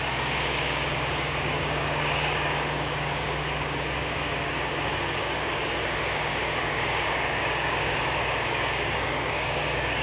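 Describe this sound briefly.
Steady hum and hiss of an Airbus A340-313 being towed by an aircraft tug.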